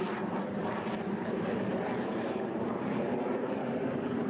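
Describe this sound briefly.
Eurofighter Typhoon's twin EJ200 turbofan jet engines running loud and steady as it flies low on approach with its landing gear down, the sound wavering with slowly sweeping shifts in tone.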